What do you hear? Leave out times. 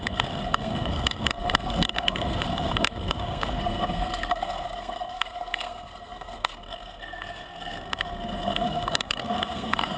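Mountain bike descending a dirt singletrack, heard from a handlebar-mounted camera: tyre noise over dirt and leaves, frequent rattles and knocks from the bike over bumps, and a steady buzz.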